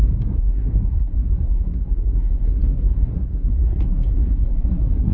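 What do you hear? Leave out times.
Vehicle driving on a gravel road: a steady low rumble of tyres and engine, with a few sharp ticks.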